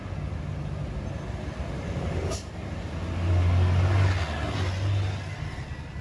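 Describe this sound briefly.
Trucks running past on a wet road.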